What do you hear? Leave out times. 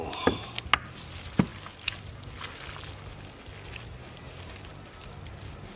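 Gloved hands pulling apart a tender smoked lamb shoulder on a wooden chopping board: soft wet tearing of meat.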